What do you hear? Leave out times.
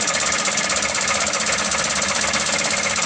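Mitsubishi Canter 125's four-cylinder diesel engine running steadily at idle after its injection pump has been adjusted to cure hard starting.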